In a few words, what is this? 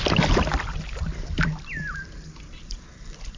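water splashing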